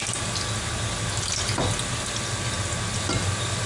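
A ladle scooping thick stew-like sauce out of a pan and pouring it over noodles in a bowl: wet liquid pours and splashes, with a few sharp clicks of the ladle against the pan and bowl. A steady low hum runs underneath.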